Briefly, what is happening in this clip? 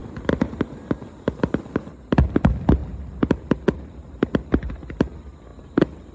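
Aerial firework shells bursting in rapid succession.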